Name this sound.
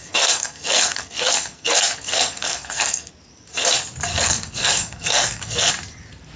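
peanuts in bowl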